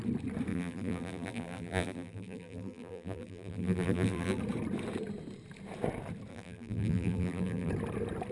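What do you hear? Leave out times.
Heard underwater.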